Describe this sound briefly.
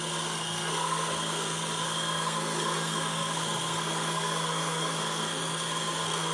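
Spindle of a small Chinese 1310 CNC engraver, driven by an offset 750 motor through a reduction, milling brass with a 2 mm four-flute end mill. It makes a steady whine of several held tones that does not change.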